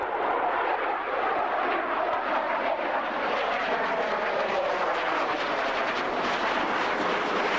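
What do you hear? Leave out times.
F-16 fighter's jet engine running loud and continuous through a display manoeuvre.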